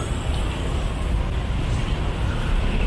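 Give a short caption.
Steady road traffic noise from cars and motorbikes on a busy city street, a continuous low rumble with no single vehicle standing out.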